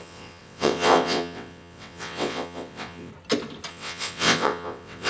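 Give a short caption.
Irregular metal knocks and clinks as an air helper spring's bag and bracket assembly is worked into place under a truck's rear axle.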